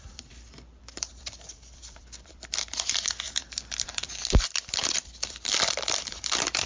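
Foil booster-pack wrapper being torn open and crinkled, starting about three seconds in after a few faint taps, with one sharp knock about halfway through.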